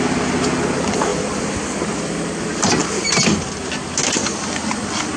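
Several short knocks and bumps, about two and a half seconds in and again a second later, as someone gets in at the open door of a pickup's cab. A steady low hum runs underneath.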